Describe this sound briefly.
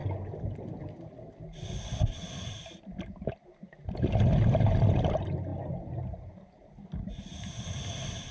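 Scuba diver breathing through an open-circuit regulator underwater. Each breath is a short hiss as the demand valve delivers air.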